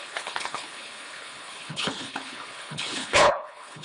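Water hissing from a hand-held spray nozzle into a plastic bucket while a border collie laps and snaps at it, making rapid wet clicks and knocks against the bucket. One short, loud cry about three and a half seconds in.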